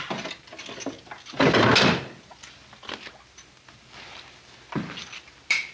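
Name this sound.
drawer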